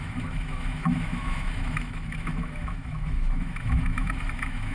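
Outboard motors of a small fishing boat running steadily, a low rumble with some wind and water noise, and a sharp knock on the boat about a second in.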